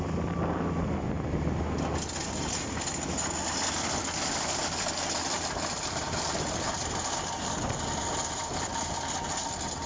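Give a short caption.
Motor grader's diesel engine working steadily under load as it drives along pulling its rear ripper teeth through a hard, 10–12-year-old road base.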